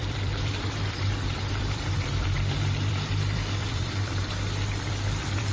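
Steady low hum with a hiss over it, without change: a gas stove burner running under a kadhai of chicken curry cooking.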